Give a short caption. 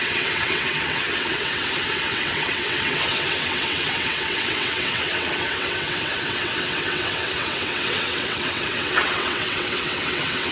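Sawmill machinery running steadily: a band saw headrig and roller and chain conveyors carrying sawn merbau boards, making a dense, continuous mechanical noise.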